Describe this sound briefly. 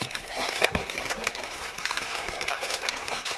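Inflated latex 260 modelling balloons being twisted and rubbed together by gloved hands: a continuous scratchy crackling of rubber on rubber and fabric.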